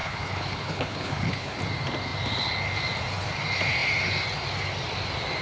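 Tractor engine running steadily while working a field, heard as a faint, steady drone.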